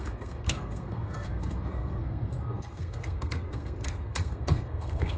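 Irregular light clicking and tapping of kitchen utensils against dishware, over a steady low hum.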